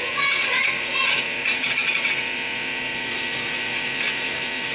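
Raw chicken pieces going into a steel pot of cooked-down tomatoes and oil: a run of clicks and knocks over the first couple of seconds, then only a steady hiss from the pot on the stove.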